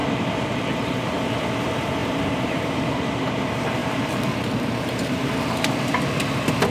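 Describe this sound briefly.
Steady engine drone of emergency vehicles and rescue equipment running at a crash scene, with rescue workers talking in the background.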